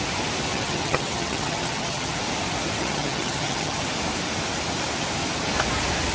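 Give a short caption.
Steady rush of a strongly flowing mountain stream pouring over rocks.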